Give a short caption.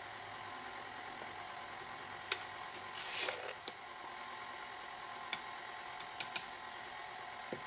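KitchenAid Artisan stand mixer running steadily with a steady motor whine, its flat beater creaming butter and granulated sugar in a stainless steel bowl.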